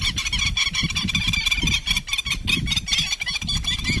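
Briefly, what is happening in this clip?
A flock of waterfowl calling, many overlapping calls at once.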